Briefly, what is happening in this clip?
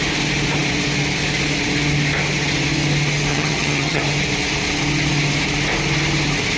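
JCB 3DX backhoe loader's diesel engine running steadily at working revs while the raised front loader bucket tips sand into a tipper truck.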